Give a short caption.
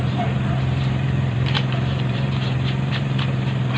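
Scattered clicks and taps of a cordless drill being handled while its bit is changed in the chuck.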